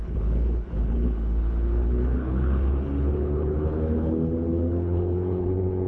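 Kawasaki ZX-10R inline-four engine pulling under way, its pitch rising slowly as it accelerates through a gear. Wind rumbles steadily on the rider's microphone underneath.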